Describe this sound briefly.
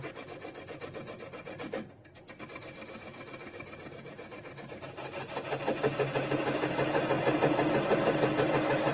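Record Power wood lathe spinning a walnut bowl blank while a small hand-held blade scrapes the turning wood beside the tailstock: a steady rasping cut over the motor's hum.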